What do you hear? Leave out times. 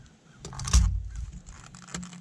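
Honeybees buzzing at a hive entrance.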